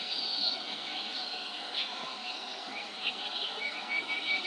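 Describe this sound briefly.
Several small birds chirping and twittering over a steady outdoor hiss.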